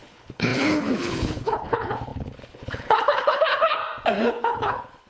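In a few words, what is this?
human voice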